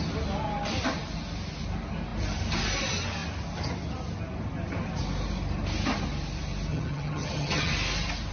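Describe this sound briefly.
Vertical form-fill-seal powder packing machine running through its bagging cycle.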